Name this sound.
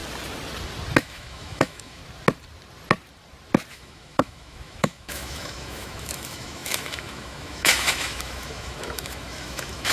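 wood chopping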